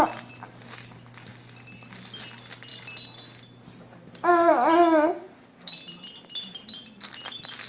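A baby coos twice: a short falling coo right at the start and a longer wavering one about four and a half seconds in. Between and around them a hand-held baby toy jingles with bright, repeated chiming.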